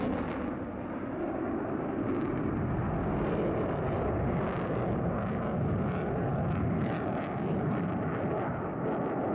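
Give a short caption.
Display aircraft's engines giving a loud, steady rush.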